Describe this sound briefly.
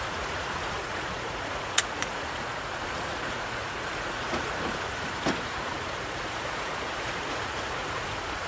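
Fast, rough river current rushing steadily.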